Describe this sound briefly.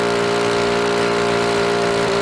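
Engine of an RQ-7 Shadow unmanned aircraft running on its launcher.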